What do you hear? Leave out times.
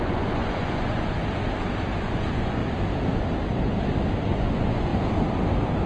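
Ocean surf breaking and washing up a sandy beach in a steady, unbroken rush, with a low rumble of wind on the microphone.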